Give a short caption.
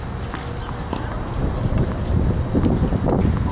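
Tennis rally on a hard court: a few sharp pops of racket strikes and ball bounces, spaced irregularly, over a low rumble of wind on the microphone.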